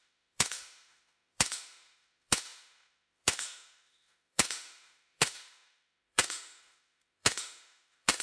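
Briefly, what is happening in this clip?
Suppressed AR-15-style rifle fired semi-automatically.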